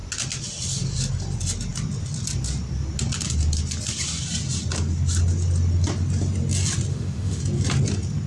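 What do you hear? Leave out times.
A deck of fortune-telling cards being shuffled by hand on a table: irregular soft flicks and slaps of the cards, over a low steady hum.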